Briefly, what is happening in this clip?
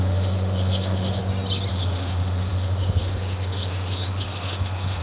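Small birds chirping irregularly and continuously, over a steady low hum.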